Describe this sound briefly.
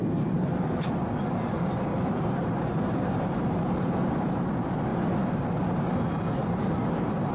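Steady cabin noise inside an Airbus A340-300 airliner in flight at about 800 km/h: the drone of airflow and engines, heaviest low down.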